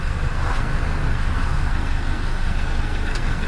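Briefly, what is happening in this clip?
Scania 124L 470's inline-six diesel engine idling steadily, heard from inside the truck cab as a low, even rumble.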